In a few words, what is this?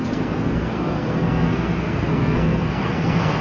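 car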